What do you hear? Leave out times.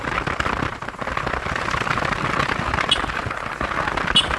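Steady rush of wind and road noise while riding a Yamaha R15 V4 motorcycle at highway speed.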